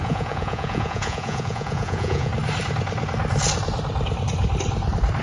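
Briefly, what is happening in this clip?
Engine of earth-moving machinery running steadily: a low rumble with a fast, even chug and a few light clattering ticks.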